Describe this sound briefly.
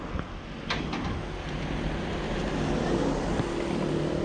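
Road traffic passing on wet asphalt.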